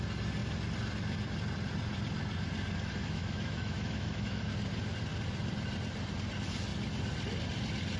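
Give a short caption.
Two BNSF diesel-electric freight locomotives pulling a local freight train: a steady low engine rumble as the train moves off, with the cars rolling along behind.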